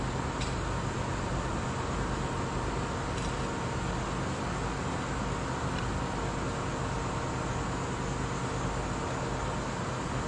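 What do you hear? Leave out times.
Steady machinery hum with a few constant tones running evenly throughout, and a couple of faint ticks.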